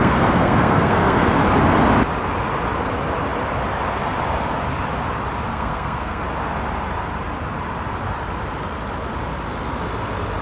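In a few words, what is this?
traffic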